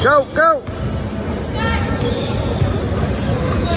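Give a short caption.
A basketball dribbling and bouncing on a hardwood gym floor.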